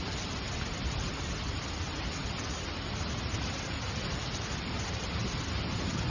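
Steady hiss-like noise across the whole range with a low rumble beneath it, swelling slightly near the end.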